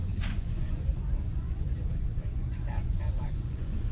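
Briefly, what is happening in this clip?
A steady low rumble throughout.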